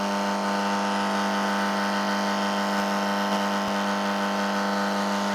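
ARB bearing induction heater humming loudly and steadily while it heats a bearing on its yoke, near the end of its heating cycle.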